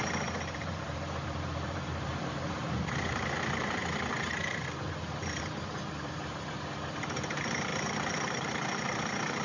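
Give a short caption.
A few light clicks.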